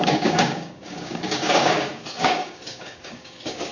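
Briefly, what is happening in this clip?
Circular saw running on a saw-table track, making one short cut across a vinyl siding panel.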